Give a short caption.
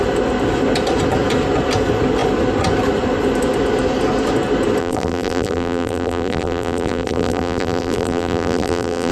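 Small scattered clicks and ticks of a hand screwdriver turning screws out of a metal plate inside a Victor TD-V721 cassette deck, with occasional light knocks of the parts, over a steady low background hum.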